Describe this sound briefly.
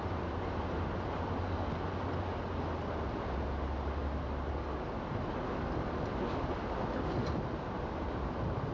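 Car driving on a snow-covered road, heard from inside the cabin.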